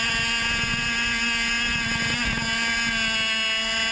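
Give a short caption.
Racing kart engine at full throttle, heard close from on board the kart.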